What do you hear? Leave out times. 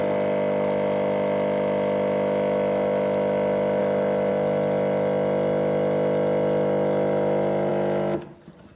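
Home espresso machine's pump running as it pulls a single shot.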